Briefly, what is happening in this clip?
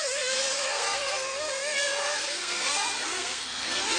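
Several nitro RC off-road cars racing, their small two-stroke glow engines whining high and revving up and down over one another.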